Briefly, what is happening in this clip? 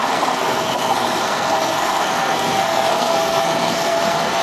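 Steady road noise inside a moving car's cabin on a freeway: tyres on the pavement and the hum of wind and traffic, even and unbroken.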